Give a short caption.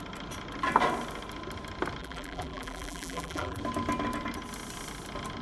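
Steady mechanical running with irregular sharp clicks and knocks.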